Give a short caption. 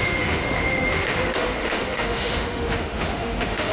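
NYC subway L train passing on a curved elevated track: steel wheels squeal on the curve, with a steady high tone and a lower one that slides down in pitch, over repeated clicks of wheels crossing rail joints.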